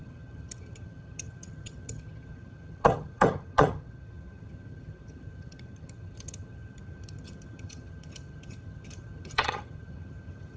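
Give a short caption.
Tactical pen handled at a desk.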